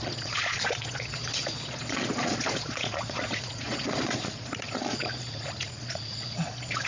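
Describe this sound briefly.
Hands grabbing at fish in shallow muddy water, with fish thrashing at the surface.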